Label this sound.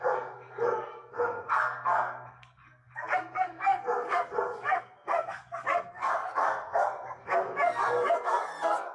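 dog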